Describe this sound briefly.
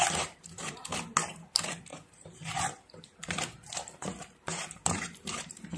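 Metal spoon stirring a wet minced pork mixture in a stainless steel bowl: sticky squelching, with the spoon repeatedly clicking and scraping against the bowl.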